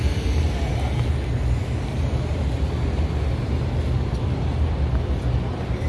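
Steady low rumble of open-air background noise, even throughout with no distinct events.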